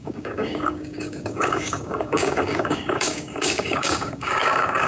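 Light clicks and knocks of a small wooden model crane's wooden and plastic parts being handled as its string spool is worked, with several sharp clicks in the second half.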